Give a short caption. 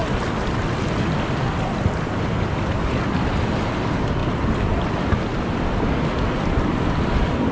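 Class V whitewater rapids rushing and churning around a kayak, heard close up with splashing water and wind buffeting the microphone.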